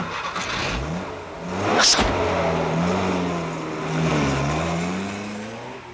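A car engine starting and revving as the car pulls away, its pitch rising and falling, then fading toward the end. There is a brief sharp noise about one and a half seconds in.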